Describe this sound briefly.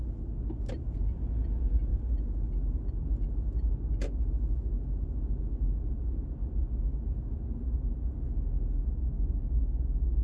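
A car driving in traffic, with a steady low rumble of road and engine noise. A few sharp clicks cut through it.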